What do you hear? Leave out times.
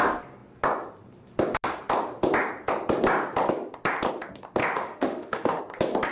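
Slow clap by a small group.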